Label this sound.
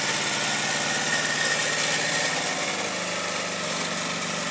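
walking tractor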